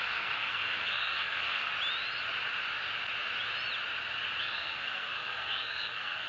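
Bald eaglet peeping faintly: five short high chirps about a second apart, each rising quickly and dropping off, over a steady high hiss.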